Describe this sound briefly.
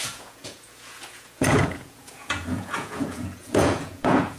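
Scrapes and knocks of a small metal lathe being shifted about on a wooden board, with a few sharp knocks.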